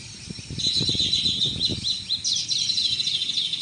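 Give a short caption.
Small caged parrots chirping.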